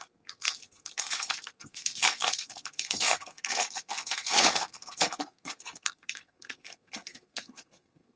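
Foil wrapper of a Bowman Draft Jumbo baseball card pack crinkling as it is torn open and stripped off the cards: a dense run of crackles, loudest in the middle, thinning to scattered crackles near the end.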